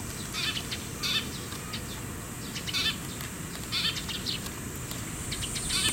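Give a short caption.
Eurasian tree sparrow fledgling calling with many short, repeated chirps.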